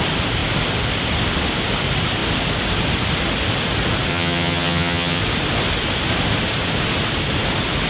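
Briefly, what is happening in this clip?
Waterfall pouring over a rock ledge: a steady, even rush of falling water with a deep rumble underneath.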